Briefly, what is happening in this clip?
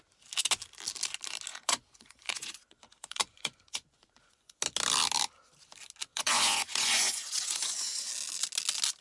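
Protective tape being peeled off a new car's trim: a run of short, crackling rips and clicks.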